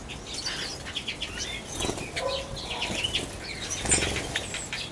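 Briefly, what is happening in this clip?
Small finches, European goldfinches and serins, bathing in a water trough: repeated splashing and wing-fluttering with short high chirps and twitters.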